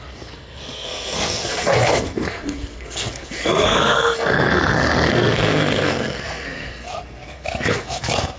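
Bulldog growling in play while tugging on a cloth toy. The longest and loudest growl starts about four seconds in and lasts about two seconds.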